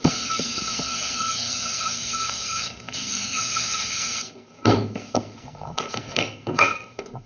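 Aerosol cooking spray hissing into a small non-stick frying pan in two long sprays with a short break about three seconds in. Then several sharp knocks and clicks as the can is set down on the table and utensils are handled, the loudest about five seconds in and again near the end.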